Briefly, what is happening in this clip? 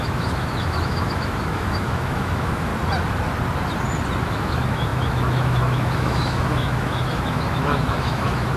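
Geese honking now and then over a steady outdoor background hum, with small birds chirping.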